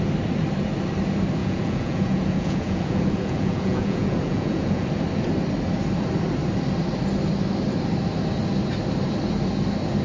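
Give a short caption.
Steady cabin noise inside an Airbus A320-232 taxiing: a constant low hum from its IAE V2500 engines at low power and the cabin air system, with a faint high steady tone above it.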